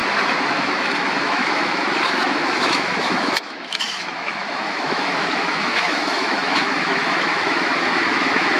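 Steady rushing outdoor background noise, broken by a sharp click and a brief drop in level about three seconds in.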